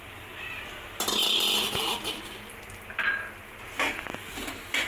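Steel spoon stirring and scraping grated jaggery in a steel kadhai: a loud scrape of about a second starting about a second in, then a few sharp clinks of the spoon against the pan.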